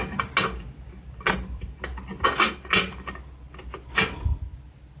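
Irregular light clicks and knocks of metal exhaust parts being handled and pushed together by hand, as a fitting is tried in an SR Corse exhaust and will not go in.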